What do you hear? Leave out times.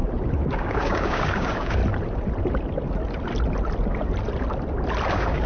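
Underwater ambience.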